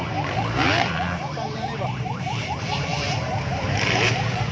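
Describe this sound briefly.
Motocross dirt bike engines revving hard over a jump, with repeated quick rises in pitch and surges as bikes pass.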